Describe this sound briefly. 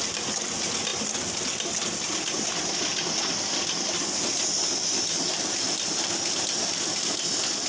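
Sheet-fed offset printing press running steadily: a continuous dense clatter and hiss from its rollers, grippers and sheet delivery as sheets are printed and stacked.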